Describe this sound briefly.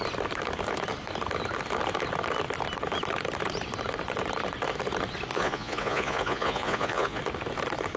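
Steady rain: a dense, even patter of raindrops falling on the pond and hitting close by.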